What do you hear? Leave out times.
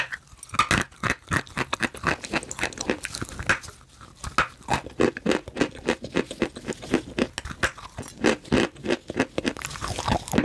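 Close-miked crunching and chewing of chunks of white chalk: a fast, unbroken run of crisp crunches and crumbling clicks as pieces are bitten off and ground between the teeth.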